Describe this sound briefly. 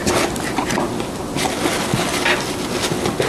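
Cardboard shoebox rustling, scratching and knocking as a Bengal cat moves about inside it and the lid is handled.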